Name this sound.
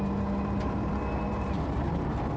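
engine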